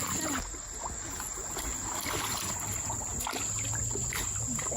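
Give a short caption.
Pond water splashing loudly as someone wades through it with heavy steps.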